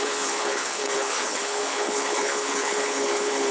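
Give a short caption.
Electric drill drilling out the triangular security screws of a space heater's sheet-metal case.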